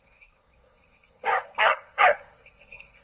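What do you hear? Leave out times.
Young beagle × petit basset griffon vendéen cross hound giving tongue on a rabbit's trail.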